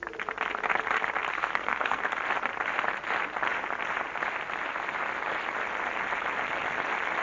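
Audience applauding, breaking out suddenly about half a second in as the last guitar note fades.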